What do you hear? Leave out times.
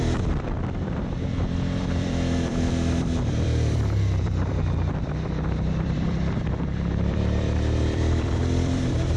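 Suzuki DL1000 V-Strom's V-twin engine pulling through the revs and easing off, the pitch rising and falling several times, with wind rushing over the microphone.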